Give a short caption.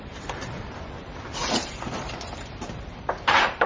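Wooden boards knocking and scraping against each other as lumber is pulled and shifted in a stacked rack.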